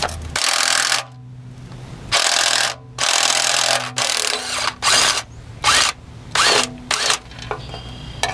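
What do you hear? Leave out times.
Impact wrench rattling in a dozen or so short bursts, loosening the oil pan bolts on a Detroit Diesel 6V92 engine. A steady low hum runs underneath.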